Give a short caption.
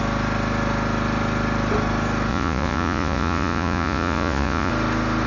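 Huskee 35-ton log splitter's small gas engine running steadily at a constant speed.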